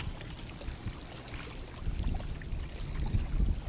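Wind buffeting the microphone in uneven gusts, over small waves lapping against a stony shore.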